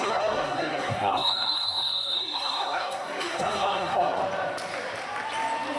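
Basketball bouncing on a hardwood gym floor amid crowd chatter, with a referee's whistle blown once for about a second, a little over a second in.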